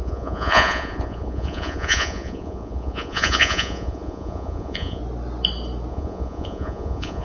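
A metal fork scraping and clinking on a plate as food is cut and picked up: several short scrapes spread through, with one brief ringing clink near the middle, over a low steady hum.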